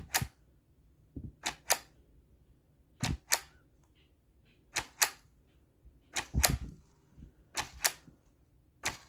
Sound effects > Objects / House appliances
OBJOffc-Samsung Galaxy Smartphone Three Hole Paper Punch, Punching Holes, No Paper Nicholas Judy TDC
A three hole paper punch punching holes without paper.
three-hole, holes, Phone-recording, punch, paper-punch, foley